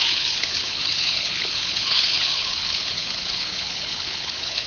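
Burger patties sizzling on a charcoal grill, their grease dripping onto the hot coals and flaring: a steady hiss.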